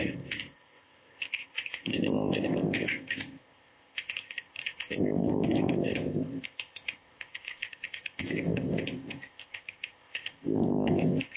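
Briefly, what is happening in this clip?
Typing on a computer keyboard: a run of quick key clicks.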